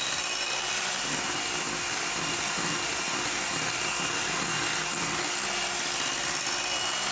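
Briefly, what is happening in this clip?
Handheld electric mixer running steadily at high speed, its beaters whisking eggs and sugar into a foam in a glass bowl.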